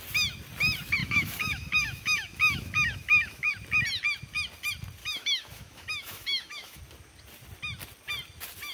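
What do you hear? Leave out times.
Birds calling continuously.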